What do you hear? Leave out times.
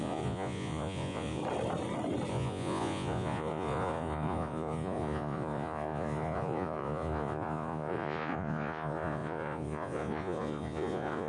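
Motorcycle riding along a highway at cruising speed: a steady engine hum mixed with dense wind and road noise.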